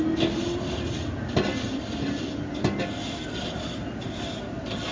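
Grill scraper worked back and forth over the metal cooking grate of a Weber charcoal kettle grill to clean it, a faint scraping with a few light knocks.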